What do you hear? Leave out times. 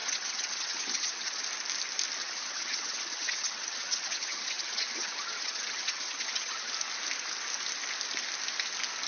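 Heavy rain pouring steadily onto leaves and muddy ground, a dense even hiss with fine drop ticks.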